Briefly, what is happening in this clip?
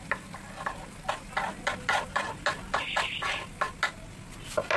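A steel spoon scraping and tapping chopped carrots and capsicum off a wooden chopping board into a frying pan, a long string of separate sharp clicks and knocks.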